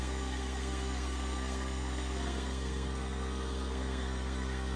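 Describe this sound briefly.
Diesel engine running steadily at a constant idle, a low even drone with no change in speed.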